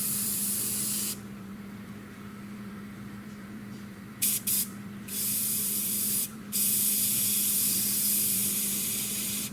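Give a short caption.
Gravity-feed airbrush spraying paint in on-and-off bursts of hissing air.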